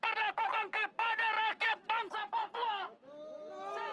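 A man shouting rapidly through a handheld megaphone, his voice loud, high-pitched and harsh. About three seconds in the shouting breaks off and several quieter voices overlap.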